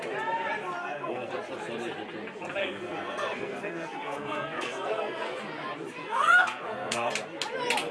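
Many voices talking and calling out over one another, spectators and players at a grass football pitch; no single voice is clear. About six seconds in, one louder shout rises in pitch, followed by a few sharp clicks.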